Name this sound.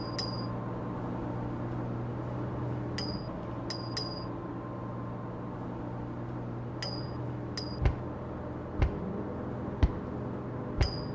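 bus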